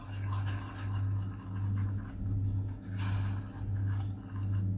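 Wooden spoon stirring sugar syrup in a stainless-steel saucepan, with soft rhythmic scraping against the pan, over a steady low hum that swells and dips.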